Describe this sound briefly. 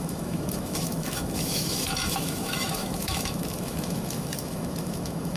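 Meat frying in a small pan on a portable gas camping stove, a light steady sizzle, with chopsticks clinking and scraping against the pan.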